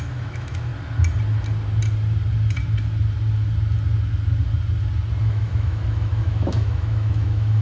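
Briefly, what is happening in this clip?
Ratchet wrench clicking in scattered single ticks as it works on the engine.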